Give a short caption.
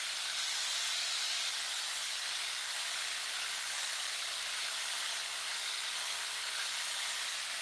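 Corded electric hedge trimmer running steadily as its blades clip the side of a low hedge: a constant motor hum over an even buzzing hiss.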